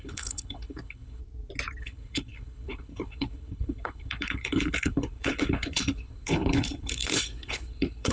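Plastic pry tool working under a Google Pixel 5a's battery, with faint scattered clicks, crackles and scraping as the battery adhesive, softened with isopropyl alcohol, gives way. The crackling grows denser in the middle, with a few louder clicks in the second half.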